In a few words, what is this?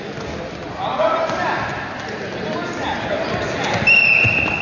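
whistle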